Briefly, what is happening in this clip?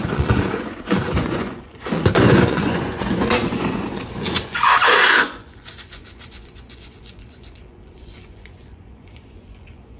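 Slime being squeezed and mixed by hand, with squishing, crackling and a few sharp clicks.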